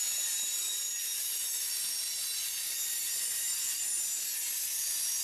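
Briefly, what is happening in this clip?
Covered hopper cars of a freight train rolling past on curved track. Their wheels squeal on the rails in several high, wavering tones over the steady rumble of the wheels.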